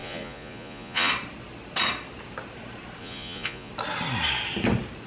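A plastic slotted spoon knocks sharply against a nonstick wok twice, then a glass lid is slid into place and set down on the wok with a clink near the end.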